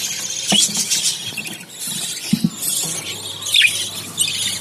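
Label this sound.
budgerigar chick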